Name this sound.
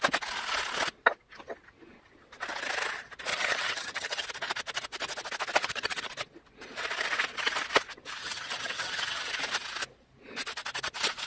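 scrubbing brush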